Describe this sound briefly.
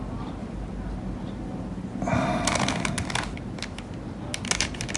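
Plastic Bermuda Uranus puzzle cube being turned in the hands.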